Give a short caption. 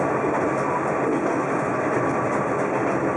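Diesel railcar running along a single-track line: a steady rumble of the train with the clickety-clack of its wheels over rail joints.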